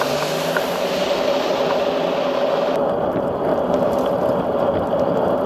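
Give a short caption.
Bicycle in motion.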